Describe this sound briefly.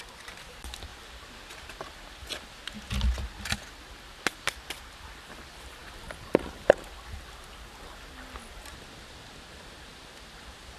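Steady outdoor hiss with scattered sharp clicks and knocks.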